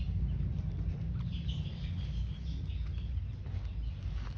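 A few faint, high animal calls over a steady low rumble.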